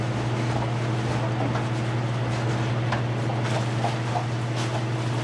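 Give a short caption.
A steady low mechanical hum, with the intermittent rustle of dry pine shavings being scooped by hand from a bag into plastic nesting boxes.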